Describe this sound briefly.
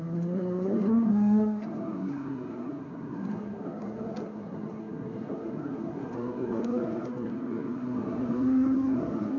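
Volkswagen Corrado's VR6 engine, heard from inside the cabin while driving.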